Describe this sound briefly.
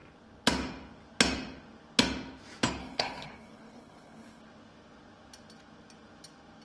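Blacksmith's hand hammer forging a glowing steel bar on an anvil.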